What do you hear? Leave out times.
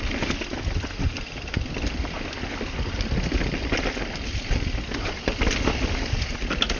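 Mountain bike riding down a rough trail: the bike rattling and knocking over roots and rocks.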